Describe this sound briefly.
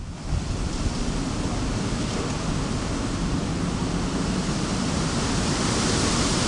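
Thunderstorm: a steady hiss of rain and wind, with thunder rolling in several times.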